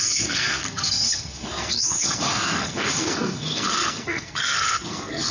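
Long-tailed macaques screaming in a fight: a rapid run of harsh, high shrieks, with a few sharp squeals that rise and fall in pitch in the first couple of seconds.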